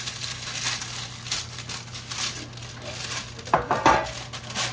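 Parchment paper crinkling and rustling as it is folded and creased to line a metal loaf pan, with a louder clatter about four seconds in.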